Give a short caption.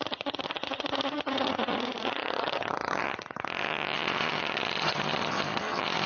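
A long, drawn-out fart.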